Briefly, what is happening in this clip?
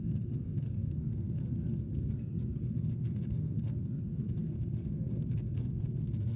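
Cabin noise of a Boeing 777-300ER in its climb after takeoff: a steady low roar from its GE90 engines and the airflow, heard from inside the cabin over the wing.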